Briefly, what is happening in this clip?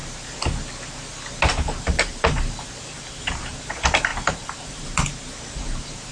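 Computer keyboard typing.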